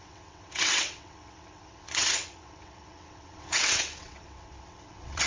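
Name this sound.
impact driver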